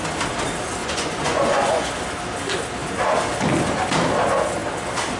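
Bowling alley ambience: distant voices with scattered knocks and clatter of balls and pins from other lanes, the sharpest crack about four seconds in.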